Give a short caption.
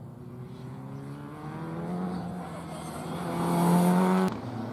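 Subaru Impreza WRX STI rally car's turbocharged flat-four boxer engine revving hard as the car accelerates, shifts, brakes and turns through a circuit stage, the pitch climbing and dropping again and again. The sound breaks off abruptly several times.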